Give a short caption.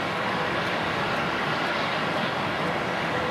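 Jet airliner's twin turbofan engines at taxi power: a steady rush with a faint, even whine of several held tones.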